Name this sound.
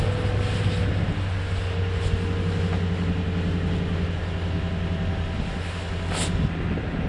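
truck engine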